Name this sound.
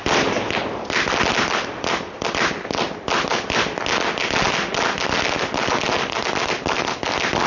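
firecrackers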